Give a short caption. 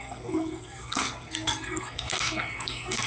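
Irregular light clicks and soft plastic crinkles from fingers handling coins in the clear vinyl pockets of a coin album page.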